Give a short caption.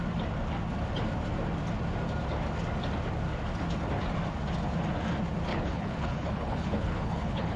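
Farmall tractor's four-cylinder engine running steadily as it pulls across a field, with frequent irregular clanks and rattles from the tractor and its towed wagon.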